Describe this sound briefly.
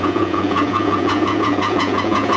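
Electric meat grinder running steadily, its auger crushing bars of soap into crumbs, a crackling grind over a constant motor hum.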